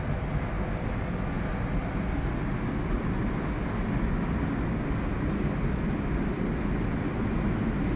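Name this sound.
waterfall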